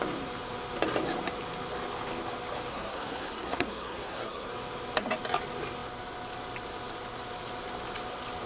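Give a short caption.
Metal spatulas knocking and clinking against a large metal pan while stirring tteokbokki in broth, a dozen or so sharp knocks spread unevenly, over a steady electrical hum.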